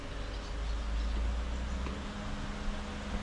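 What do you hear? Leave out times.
A vehicle running.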